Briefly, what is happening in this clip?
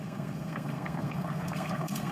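Pot of chicken noodle soup at a rolling boil, bubbling steadily, with a metal ladle stirring and a few sharp clicks as it knocks against the stainless steel pot.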